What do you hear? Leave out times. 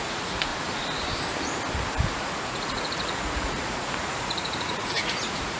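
Outdoor ambience: a steady background hiss with small birds calling now and then, short rising chirps and two quick trills.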